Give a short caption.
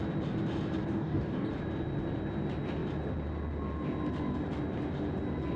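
Tram running along the line, heard from inside the car: a steady, loud rolling rumble of wheels on rails.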